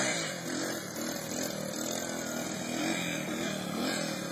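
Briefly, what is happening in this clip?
Engine of a 1984 three-wheeler ATV revving up and down repeatedly as it churns through a mud pit, its pitch rising and falling several times.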